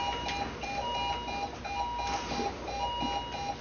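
Bedside patient monitor beeping fast, about three short beeps a second, with a longer, slightly higher alarm tone sounding on and off over them. The beeps follow a heart rate reading 174: a rapid heart rhythm, ventricular tachycardia in this simulation.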